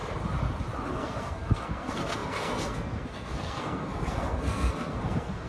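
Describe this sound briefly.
Double-stack intermodal freight train passing close by: the steady running noise and rattle of well cars and their wheels on the rails.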